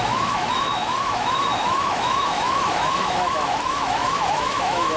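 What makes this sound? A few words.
siren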